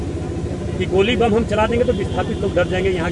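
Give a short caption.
A man speaking, with the pitch rising and falling as in continuous talk, over a steady low background rumble.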